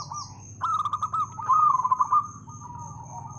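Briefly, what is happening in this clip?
Zebra dove (perkutut) cooing.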